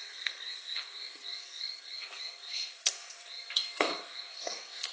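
Wooden spatula knocking against a stainless steel mixing bowl while folding meringue into pancake batter: a few sharp knocks in the second half, the loudest about three and a half seconds in. Under it, a faint, steady chirping at about three chirps a second.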